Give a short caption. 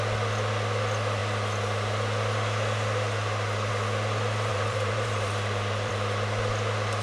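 Small electric fan motor running with a steady hum and whir.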